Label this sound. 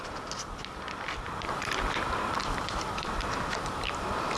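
plastic bag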